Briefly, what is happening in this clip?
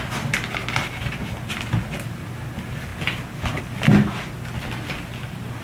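Peel ply fabric and blue painter's tape being handled and pressed down on a wooden workbench.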